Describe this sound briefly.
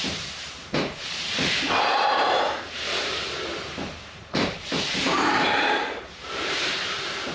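A man breathing hard through TRX suspension-strap press-ups.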